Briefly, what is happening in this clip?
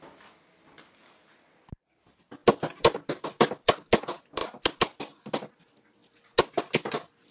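Handling noises of work at an open wall box.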